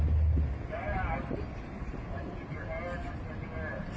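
Indistinct voices of people talking nearby, over a steady low outdoor rumble that is loudest in the first second.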